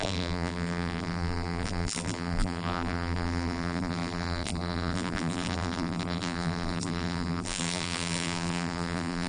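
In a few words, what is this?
fishing gear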